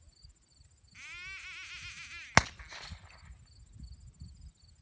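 A duck call blown in a quick, wavering run of quacks for about a second and a half, then a single gunshot, the loudest sound, with a short echo: the call and shot that launch a retrieve at a hunt test. Insects buzz steadily throughout.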